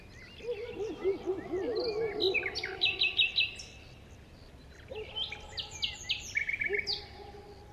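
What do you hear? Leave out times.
Songbirds singing.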